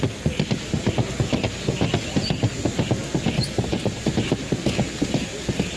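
Hoofbeats of Colombian trote mares being ridden at the trot, landing in a fast, even rhythm of several beats a second.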